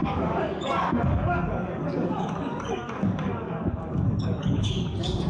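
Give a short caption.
A basketball dribbled on a hardwood gym floor, giving repeated short thuds, over the voices of players and spectators echoing in a large gym.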